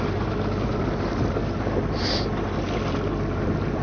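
Boat motor running steadily at slow trolling speed, with wind noise on the microphone. A short hiss about halfway through.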